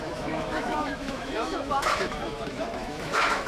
Soundscapes > Urban
250501 103732 FR Downtown market
Downtown market. (take 1) Here we are in an outdoor market located in Nanterre downtown (suburbs of Paris, France). One can hear the atmosphere of the market, with vendors promoting and selling their products (they’re mostly talking in French, but also in their languages as some of them are from North-African countries), while customers are chatting and buying. In the background, usual noise from market, and almost no noise from the surrounding streets, as the recording has been made during Labour Day. Recorded in May 2025 with a Zoom H5studio (built-in XY microphones). Fade in/out applied in Audacity.